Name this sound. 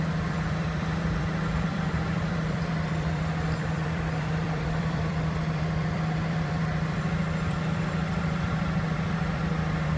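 bulldozer engine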